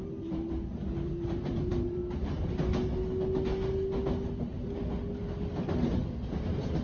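Running sound inside a Sanyo 5030 series electric train: the Fuji Electric VVVF inverter's whine climbs in pitch in several steps as the train accelerates away from the station, over the rumble of the wheels on the rails and frequent clicks from rail joints.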